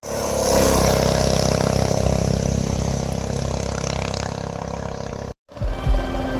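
Small engine of a homemade shopping-cart go-kart running at speed, loudest about a second in and slowly fading. It cuts off abruptly after about five and a half seconds.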